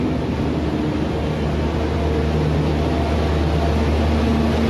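Passenger train coaches rolling past close by along the platform: a steady rumble of wheels on the rails with a low hum underneath, getting slightly louder.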